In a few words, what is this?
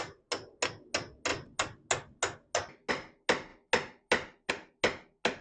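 hammer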